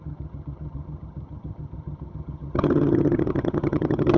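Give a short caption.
Triumph Scrambler 900's parallel-twin engine through aftermarket Arrow exhaust pipes, heard from the rider's position. It runs low and steady.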